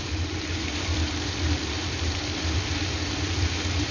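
Ground beef, sausage, diced onions and green peppers sizzling steadily in a stainless steel skillet, with a steady low hum underneath.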